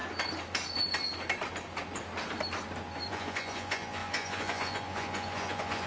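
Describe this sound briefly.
Reading & Northern freight train of open-top hopper cars rolling past, wheels clicking and clattering over the rail joints over a low rumble.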